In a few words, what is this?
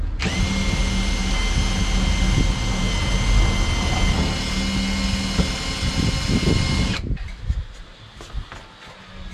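drill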